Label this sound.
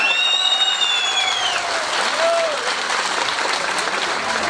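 applause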